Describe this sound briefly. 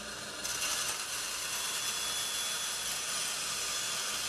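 Benchtop bandsaw blade cutting through the die-cast metal cab of a 1/64-scale model truck.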